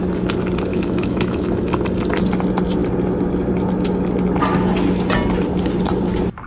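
A pot of napa cabbage, tofu and mushrooms simmering as baechu-jjim, bubbling and crackling over a steady low hum. It cuts off suddenly about six seconds in, leaving only a few faint soft sounds.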